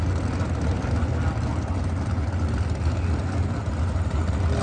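Super Gas dragster engines idling with a loud, steady low rumble, and a brief sharper burst of sound near the end.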